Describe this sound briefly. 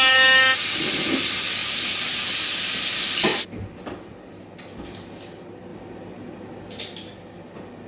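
Loud hissing rush of air in separate stretches.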